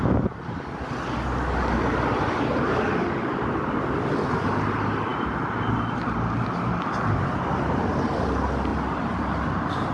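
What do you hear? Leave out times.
Road traffic.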